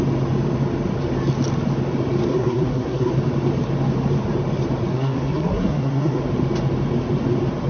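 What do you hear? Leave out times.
Steady in-flight cabin drone of a Boeing 737-800: engine and airflow noise heard from inside the cabin, with a constant low hum.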